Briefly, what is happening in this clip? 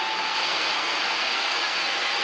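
WerkMaster The Edge 110V concrete floor grinder running steadily with 70-grit metal-bond diamond tools on a concrete floor, together with its hose-connected dust extractor vacuum: an even, unbroken machine whine and hiss.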